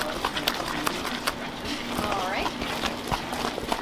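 A paddle stirring a foaming batch of peanut brittle in a copper kettle, with irregular knocks and scrapes as it strikes the kettle's sides. A short voice sound comes about two seconds in.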